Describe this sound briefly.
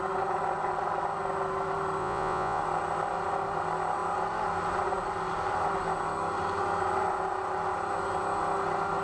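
DJI Phantom quadcopter's motors and propellers whining steadily, the pitch wavering a little as the drone manoeuvres, heard from a camera on the drone itself. Strong wind buffets the microphone underneath.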